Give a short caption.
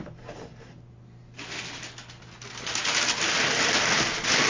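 Packaging being handled.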